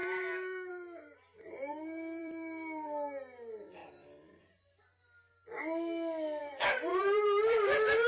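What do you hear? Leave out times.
Alaskan malamute howling in long, wavering notes, with other dogs' howls overlapping.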